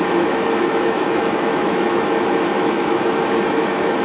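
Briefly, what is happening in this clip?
Dyson bladeless blower-style fan heater running on high: a steady rush of air with a steady hum of several tones from its blower motor.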